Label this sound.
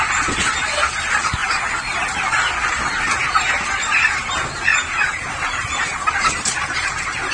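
chicken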